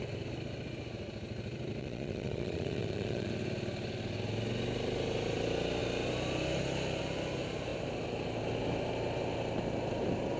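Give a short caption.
Quad bike (ATV) engine running under way, heard from the machine itself, its note under a steady rush of noise.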